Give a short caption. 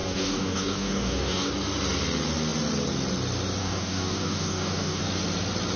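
Several diesel tractor engines, among them a Mahindra 575, running hard together under load as they drag a sand-filled trolley out of soft ground. Their pitches rise and fall.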